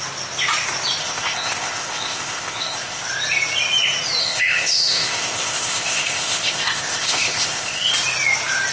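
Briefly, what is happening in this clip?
Small birds chirping over a thin trickle of water from a pipe in a rock waterfall.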